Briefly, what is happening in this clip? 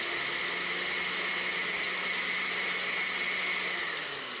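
Countertop blender with a chrome base running steadily, blending orange juice, champagne and ice cubes.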